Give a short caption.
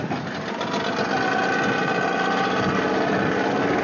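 Outboard motor on a small open boat opening up and pulling away.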